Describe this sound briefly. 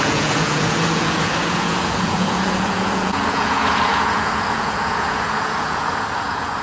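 A passing road vehicle.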